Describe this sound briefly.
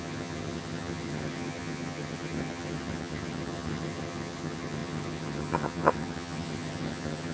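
Small trout stream rushing over rocks, a steady hiss of flowing water.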